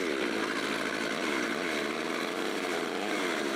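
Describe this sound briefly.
Two-stroke chainsaw cutting into the trunk of a standing beech tree to fell it.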